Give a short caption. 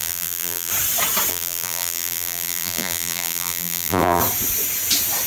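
Kitchen cookware being handled.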